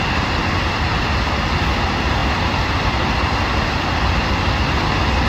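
Steady background noise: a constant low rumble under an even hiss, with no bird calls.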